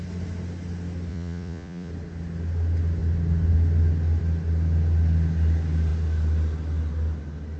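Low engine rumble of a passing motor vehicle, swelling from about two seconds in and fading again near the end.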